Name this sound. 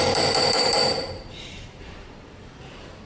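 metal tapping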